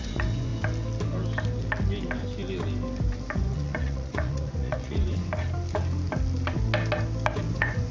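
Diced vegetables, egg and chopped sausage frying and sizzling in oil in a pan, stirred with a spatula that scrapes and taps against the pan a few times a second.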